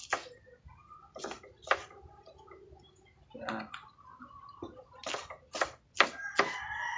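A kitchen knife chopping pineapple on a wooden cutting board: sharp knocks at irregular intervals, about nine in all. Near the end a chicken calls in the background with a drawn-out cry.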